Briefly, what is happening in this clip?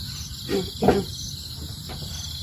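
Insects chirring steadily in the background.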